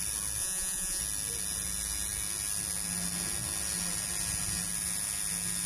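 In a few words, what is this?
tattoo machine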